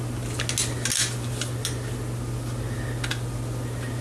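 A handful of light, sharp clicks from handling a small toy teaching clock and the little part that sets its hands, the loudest a little over a second in.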